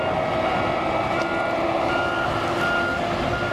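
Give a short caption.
Tigercat LX830D tracked feller buncher working: its diesel engine and hydraulics running hard, the pitch rising and falling, while its travel alarm beeps over and over. A few sharp cracks stand out over the machine noise.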